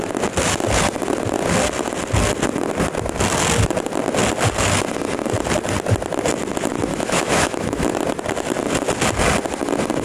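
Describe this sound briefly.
A ground-fired fireworks display: rows of fountains and low aerial bursts firing without pause. It makes a dense, continuous crackling, broken by frequent sharp bangs.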